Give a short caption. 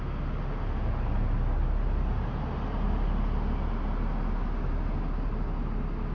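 City street traffic: a steady wash of passing car and bus engines and tyre noise.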